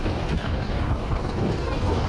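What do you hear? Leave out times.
Wind buffeting the microphone of a mountain bike descending at speed, with the tyres running over the trail and the bike rattling over bumps, many small knocks in a constant loud rush.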